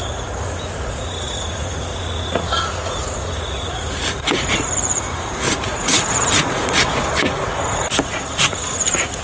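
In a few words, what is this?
insects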